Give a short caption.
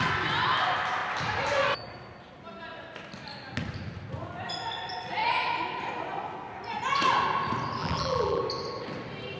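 Live gym sound of a girls' basketball game: a basketball bouncing on the hardwood floor, with indistinct shouting voices from players and coaches echoing in a large gym.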